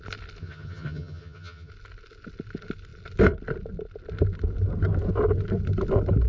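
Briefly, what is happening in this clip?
Underwater noise heard through a submerged action camera: water sloshing and rumbling against the housing as the diver swims.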